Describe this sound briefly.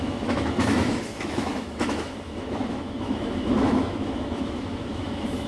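Indian Railways locomotive heard from inside its cab while running on the main line: a steady loud running noise with a constant hum, and frequent knocks as the wheels pass over rail joints.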